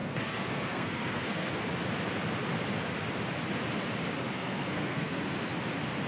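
Floodwater from an overflowing pond rushing over the ground in fast, churning rapids: a steady rush of water.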